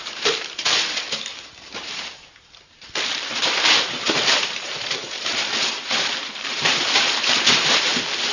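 Newspaper and tissue paper crumpling and rustling as it is scooped up and tossed in armfuls, dense and loud, with a short lull about two seconds in.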